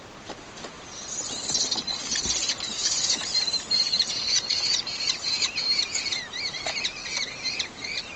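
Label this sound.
kestrel chick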